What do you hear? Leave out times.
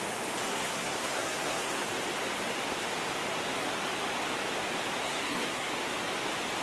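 Shallow river rushing over and around boulders in small rapids, a steady, even rush of water.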